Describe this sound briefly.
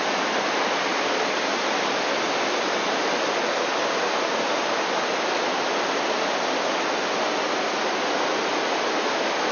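Mountain stream pouring over small stepped weirs and rushing through a rocky bed: a loud, steady water rush.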